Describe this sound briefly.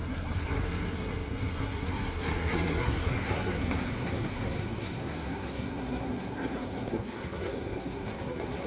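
A diesel-electric locomotive hauling passenger coaches passes close by.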